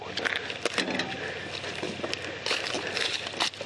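Close rustling and crackling with many sharp clicks: handling noise from the camera being moved by hand over the mower.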